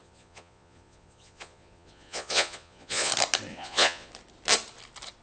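Tape and clear plastic wrapping being peeled and torn off a rolled print: a few faint crinkles, then a run of short tearing, crinkling bursts from about two to four and a half seconds in.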